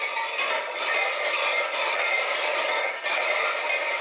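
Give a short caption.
Dozens of empty tin cans hung on strings clinking and clattering against one another in a continuous, uneven jangle, starting suddenly out of silence.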